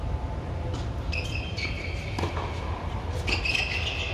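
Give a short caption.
Steady low rumble of the air-supported tennis dome's blower.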